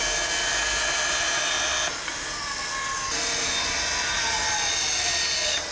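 Band saw running and cutting through a wooden board, a steady whir with the hiss of the blade in the wood. The cutting noise drops sharply about two seconds in, comes back, and drops again near the end.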